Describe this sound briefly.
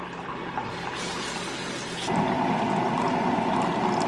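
Single-serve coffee maker brewing, pouring a thin stream of hot coffee into a ceramic mug.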